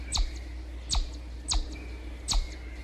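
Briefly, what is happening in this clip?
Chipmunk giving its repeated chip call.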